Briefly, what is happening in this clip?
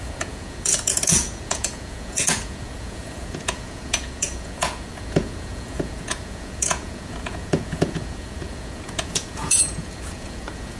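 Irregular light clicks and taps of small metal and plastic parts and a small wrench being handled as a FotoPro tripod's leg-lock hinge is bolted back together. About a dozen separate clicks.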